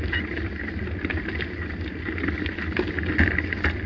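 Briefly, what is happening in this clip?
Mountain bike rolling over a dirt and gravel track: a steady rumble of tyres on the ground with many small rattles and knocks from the bike, and wind buffeting the microphone.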